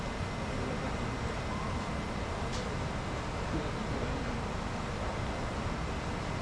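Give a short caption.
Steady low rumble and hum of an MRT train standing at a station platform with its doors open.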